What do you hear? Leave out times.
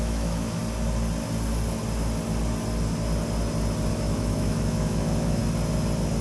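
Twin-turboprop floatplane's engines and propellers running as it taxis on the water.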